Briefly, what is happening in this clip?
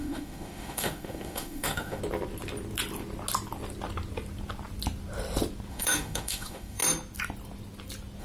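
Close-up chewing and wet mouth smacks while eating a momo, with a metal spoon clinking against a small glass sauce bowl.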